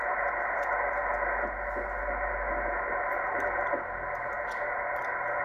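Amateur radio transceiver receiving on the 10-metre band at 28.517 MHz: steady band static hisses from its speaker, with a weak voice barely coming through the noise.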